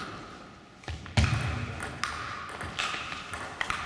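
A table tennis rally: the ball clicks sharply off bats and table, about six or seven times, starting about a second in. The loudest hit, about one and a half seconds in, comes with a heavier low thump. The hits ring briefly in a large sports hall.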